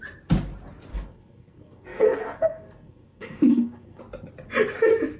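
Embarrassed laughter in three short bursts about a second and a half apart, with a sharp knock about half a second in.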